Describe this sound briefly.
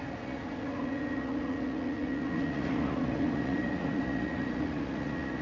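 The ferry Suzuran's machinery running as she berths.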